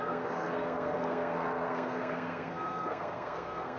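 Steady engine drone with a high reversing-alarm beep sounding several times, over people talking.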